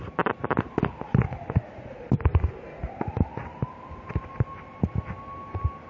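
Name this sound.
phone handling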